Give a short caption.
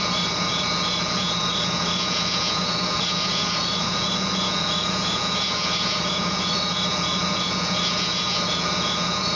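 Steady night ambience: insects chirping in fast, regular pulses.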